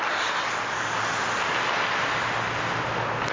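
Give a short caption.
Ice hockey skates carving and scraping the ice in a steady hiss, with occasional sharp clacks of sticks and puck, over a low steady hum.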